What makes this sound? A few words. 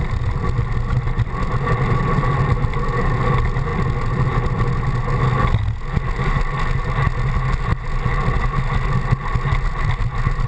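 wind noise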